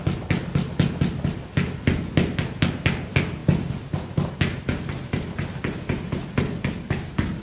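A person making a rapid, even series of short, sharp percussive sounds, about four to five a second.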